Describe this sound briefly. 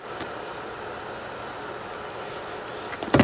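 Disposable lighter being flicked to light a blunt: a few short sharp clicks, over a steady hiss.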